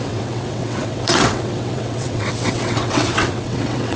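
Light clicks and rustling of cat-litter pellets and cardboard as a kitten shifts in its litter tray, with one louder, sharp scuff a little over a second in and a few faint ticks after.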